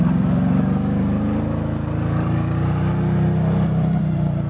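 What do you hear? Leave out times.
Alvis Stalwart 6x6 amphibious truck's Rolls-Royce B81 straight-eight petrol engine running steadily.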